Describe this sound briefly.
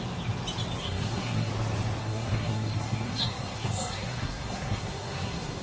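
Water trickling over pebbles in a shallow garden stream, a steady wash of sound.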